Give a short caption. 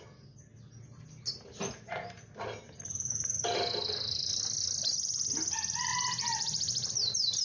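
Domestic canary singing: a few short chirps.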